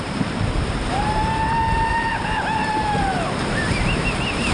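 Rushing whitewater of a creek running high, a steady churning roar of a rapid heard from a kayak. Over it a long held call lasts about two seconds, then a quick warbling series of higher calls starts near the end.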